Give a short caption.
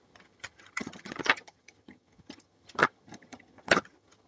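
Irregular small metallic clicks, taps and rattles of a screwdriver working the brass terminal screws of socket outlets while green earth wires are looped through and fastened, with a few louder knocks.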